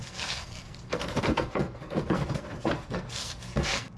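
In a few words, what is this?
workshop handling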